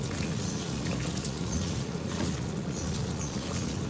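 Chicken karahi masala sizzling and crackling in oil in a metal karahi, with a wooden spatula stirring and scraping through it. The masala is fully cooked, with the oil separated out.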